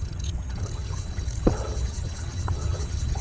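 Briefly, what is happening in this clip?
Wind rumbling on a body-worn camera's microphone.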